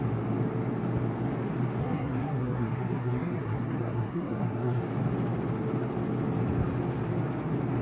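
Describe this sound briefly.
Steady low background rumble with a faint hum, even in level and with no distinct events.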